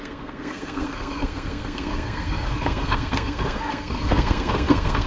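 Pivot Firebird mountain bike ridden fast over rocky singletrack: tyres rumbling over rock, the bike rattling with many sharp knocks, and wind on the mic.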